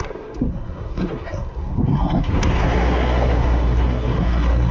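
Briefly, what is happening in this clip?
A few clicks and knocks.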